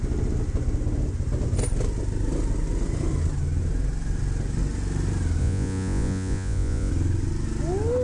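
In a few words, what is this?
motorcycle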